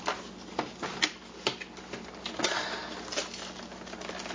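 A cardboard phone retail box being handled and its flap pulled open by hand: irregular clicks, taps and paper-cardboard rustles, with a longer scraping rustle about three seconds in.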